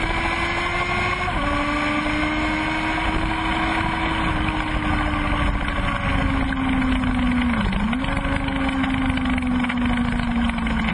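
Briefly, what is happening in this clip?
Kawasaki ZX-12R's inline-four engine at speed, heard from on the bike, its pitch sliding up and down through the corners with a few sudden jumps at gear changes, over a constant rush of wind.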